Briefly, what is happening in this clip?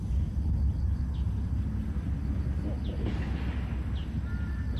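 Outdoor birdsong.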